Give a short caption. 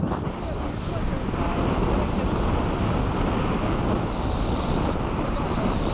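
Strong wind buffeting the camera's microphone during a tandem parachute jump. It is a loud, steady rush, with a thin high whistle over it.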